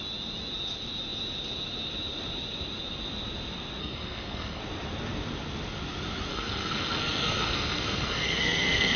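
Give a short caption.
Greater Anglia electric multiple-unit train running past the platform, a steady rumble of wheels on rails.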